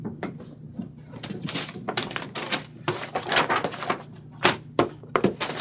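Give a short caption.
Intermittent handling noises: papers rustled and shuffled and small objects clinking and knocking on a table.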